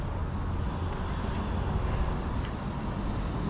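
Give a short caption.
Steady road traffic noise from a busy multi-lane road, with cars and trucks driving past.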